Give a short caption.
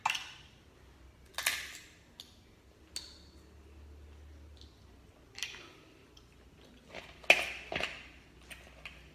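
Crab-leg and shrimp shells being cracked and peeled by hand: a dozen or so sharp, irregular cracks and clicks.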